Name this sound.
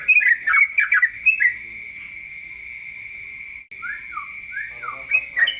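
songbird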